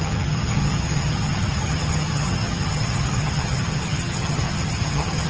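Low rumble of distant thunder slowly fading away, with a steady high chirring of night insects underneath.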